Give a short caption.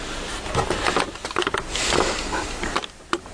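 Handling noise of a handheld phone camera: scattered clicks, taps and rustles as it is moved about.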